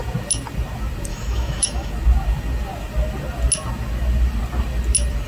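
Four short, sharp clicks a second or two apart from fingertip presses on a TFT24 touchscreen display as its menus are tapped through, over a faint low hum.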